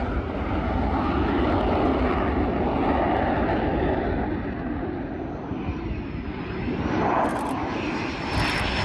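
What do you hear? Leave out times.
Jet noise from the twin turbofan engines of an EA-18G Growler flying a low, gear-down landing-practice pass. The loud, continuous roar swells and eases several times.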